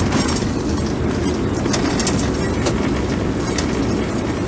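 Car driving along a sealed road: a steady low rumble of engine and tyres.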